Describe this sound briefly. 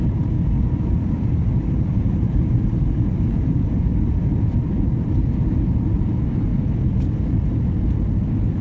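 Steady jet airliner cabin noise: a deep, even rumble of the engines and the airflow over the fuselage, with a faint steady hum above it.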